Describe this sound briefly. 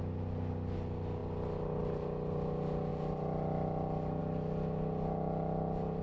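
Yamaha R7's 689 cc parallel-twin engine and exhaust running at a steady highway cruise, the engine note holding nearly constant with small rises and dips in pitch.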